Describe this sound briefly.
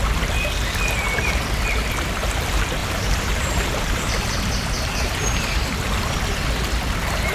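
Steady rushing outdoor background noise with a low rumble and small birds chirping now and then.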